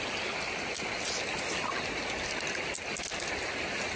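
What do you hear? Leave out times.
Shallow river water running steadily over pebbles.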